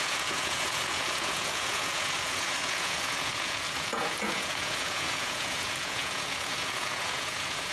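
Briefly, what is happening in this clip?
Okra (ladies' fingers) dry-frying in a pan with a steady sizzling hiss.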